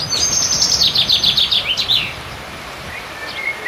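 A songbird singing: a fast run of high notes falling in pitch over about two seconds, then a few short whistled notes near the end.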